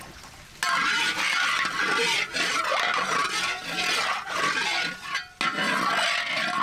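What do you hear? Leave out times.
A metal spatula scraping and stirring hot oil around a large metal wok, with the oil sizzling.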